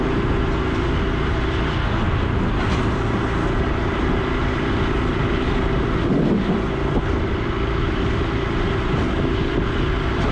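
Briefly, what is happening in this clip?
Honda Super Cub C125's single-cylinder four-stroke engine and exhaust running on the move, its note rising and falling with throttle and gear changes.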